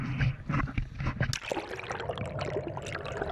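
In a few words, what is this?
water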